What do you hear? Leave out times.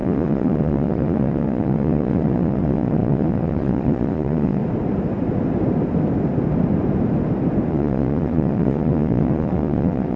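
A Kawasaki Vulcan S 650's parallel-twin engine running at a steady highway cruise under a constant rush of wind on the microphone.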